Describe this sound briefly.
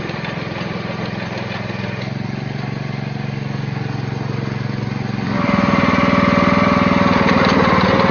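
Small petrol engine of a walk-behind lawn aerator running steadily while the machine works across the lawn.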